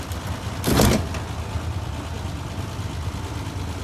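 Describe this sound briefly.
1966 Plymouth Valiant's slant-six engine idling steadily just after a −15 °F cold start. A few short knocks sound over it.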